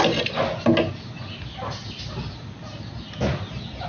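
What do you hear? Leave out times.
Metal ladle stirring curry in an aluminium pot: scattered scrapes, sloshes and knocks against the pot.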